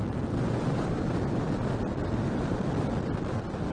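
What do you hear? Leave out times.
Radio-controlled model airplane in flight, heard from its onboard camera: the propeller motor running under a heavy rush of wind over the microphone.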